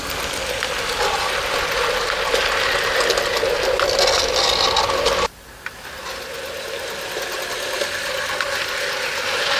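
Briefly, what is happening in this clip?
Bachmann G-scale Climax model locomotive's electric motor and gearing whirring as it hauls a loaded train past on the garden railway track, with light clicks from the wheels on the rails.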